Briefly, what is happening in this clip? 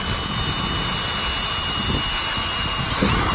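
Cordless drill running a twist bit through an aluminum boat deck to make a pilot hole.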